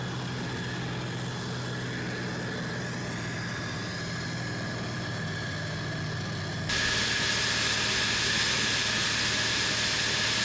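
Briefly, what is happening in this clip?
Fighter jet engines running on the flight line: a steady jet roar with a high turbine whine.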